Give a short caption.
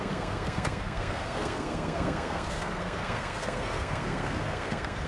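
Steady rush of wind on the microphone and water running past the hull of an Impulse 26 sailboat under sail, with a few faint clicks.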